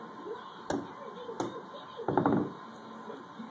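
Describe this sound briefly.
Raw egg tapped several times against the rim of a glass tumbler, sharp separate clicks.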